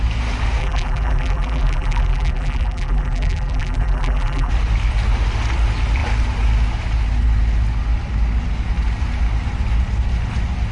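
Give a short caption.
Steady low engine drone of a large container ship moving past close by, under a heavy rumble of wind on the microphone, with faint water splashing against the breakwater.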